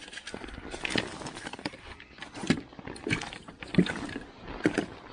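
Irregular knocks and rustling of clothing and gear handled close to a body-worn camera on the ice, with a few sharp knocks roughly a second apart.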